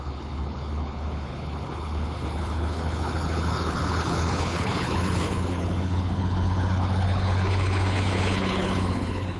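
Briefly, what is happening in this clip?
Heavy diesel trucks going by on a street.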